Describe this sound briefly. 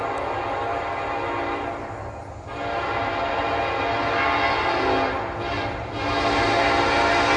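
Norfolk Southern freight train's locomotive air horn sounding several long blasts as the train approaches.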